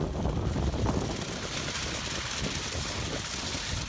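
Wind buffeting the microphone with a low rumble, giving way about a second in to a steady rushing hiss.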